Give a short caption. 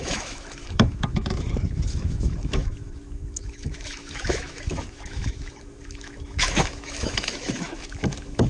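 Water splashing, with sharp knocks scattered through it, as a hooked mahi-mahi thrashes at the surface beside a kayak and a gaff is jabbed at it. A faint steady hum runs underneath.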